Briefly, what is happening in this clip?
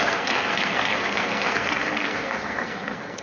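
Audience applauding.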